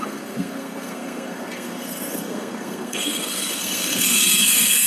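A high, steady hiss begins about three seconds in and grows louder near the end, over a faint low background rumble.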